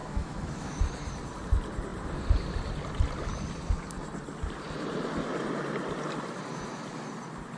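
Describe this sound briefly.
Shoreline ambience: water lapping against jetty rocks and steady wind.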